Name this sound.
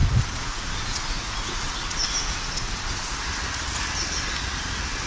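outdoor ambience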